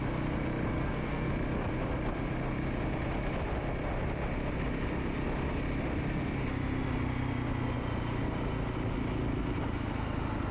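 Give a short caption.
Motorcycle engine running steadily under way, its note holding at a fairly even pitch.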